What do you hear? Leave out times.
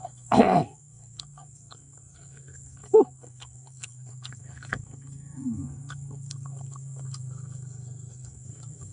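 Close-miked wet chewing and lip-smacking of a man eating rubbery boiled cow skin: many small clicks throughout.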